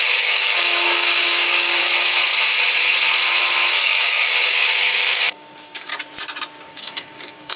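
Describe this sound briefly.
Bench milling machine cutting an aluminium plate with an end mill: a steady motor-and-cutting noise with a whining tone.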